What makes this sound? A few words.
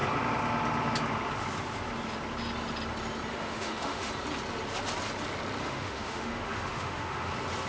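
bus engine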